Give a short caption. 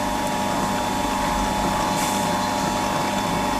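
Planetary mixer running steadily, its motor and gear drive giving a constant multi-toned hum and whine, with three faint ticks. The mixer has a speed fault.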